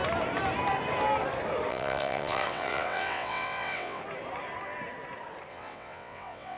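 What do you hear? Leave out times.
Voices of people around the track, talking and calling out with no clear words.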